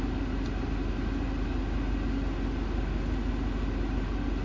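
Steady low hum of a car's interior, the sound of the vehicle running while parked.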